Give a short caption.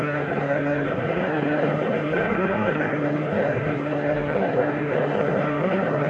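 ATV engine running steadily as the quad rides along a rough gravel trail, a constant drone that holds the same pitch throughout.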